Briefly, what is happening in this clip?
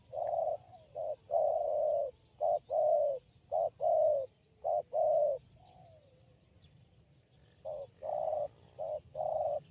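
Spotted dove cooing in two long runs of repeated coo notes.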